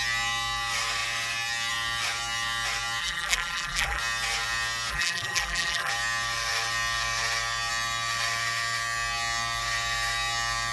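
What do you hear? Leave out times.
Electric hair clippers running with a steady buzz while cutting hair down to a buzz cut.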